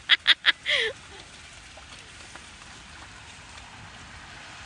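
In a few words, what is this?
child laughing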